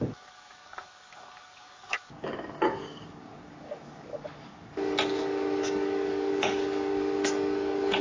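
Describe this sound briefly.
Knife cutting through a kabocha squash and knocking on a wooden cutting board, in several bursts of sharp knocks and crunches.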